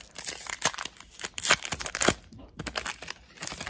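Foil wrapper of a trading-card pack crinkling and tearing as it is handled and ripped open, in a run of irregular crackles, loudest about two seconds in.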